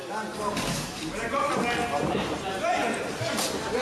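Several voices shouting indistinctly from around a boxing ring, with a single sharp smack about three and a half seconds in.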